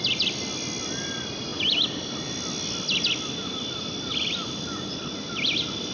Pedra Grande, Cantareira - São Paulo - Brazil Atlantic Forest - Pedra Grande - city overview